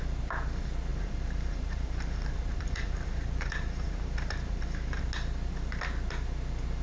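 A deck of tarot cards being handled by hand: a scattering of short, soft card clicks and snaps, about eight in all, over a steady low hum.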